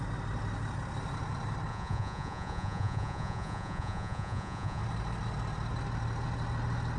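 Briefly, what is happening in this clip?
Caterpillar diesel engine of a 1986 Ford LTL 9000 truck running under way, heard from inside the cab as a steady low drone.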